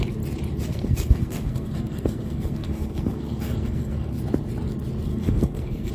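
American Bully puppy licking at a sunny-side-up fried egg: irregular small wet licks and mouth clicks.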